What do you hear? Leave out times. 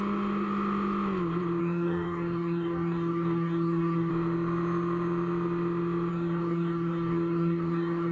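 Motorcycle engine running steadily at highway cruising speed, heard from the rider's seat. Its note rises a little and falls back.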